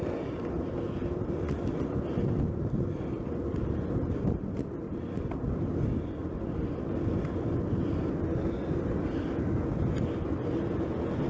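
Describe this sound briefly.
Steady wind rush and tyre rumble from a Giant Cross City 2 hybrid bike being ridden on a road bike lane, picked up by a bike-mounted camera, with a few sharp clicks or knocks from bumps.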